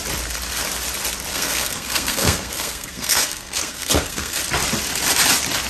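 Thin plastic packaging crinkling and rustling as a folded suit is pulled out of its clear plastic bag, with several short, louder crackles.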